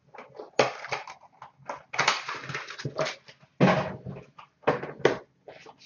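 Hands handling small cardboard hockey card boxes and cards on a glass counter: a string of short knocks, scrapes and rustles, starting about half a second in.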